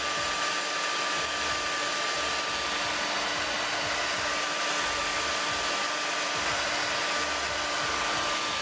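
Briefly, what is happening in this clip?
Handheld hair dryer running steadily on its hot setting: a constant rush of blown air with a steady high whine, unchanging throughout.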